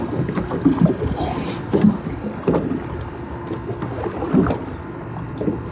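Small waves lapping against the hull of a drifting boat: soft, irregular slaps of water.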